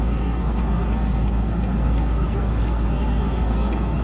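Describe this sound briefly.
Steady outdoor hum of road traffic and a helicopter hovering at a distance.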